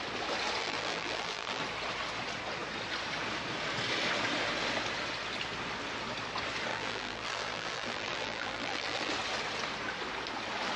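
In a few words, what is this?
ocean waves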